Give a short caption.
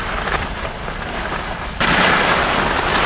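Wind rushing over the microphone during a ski run, with the hiss and scrape of skis on hard, icy snow.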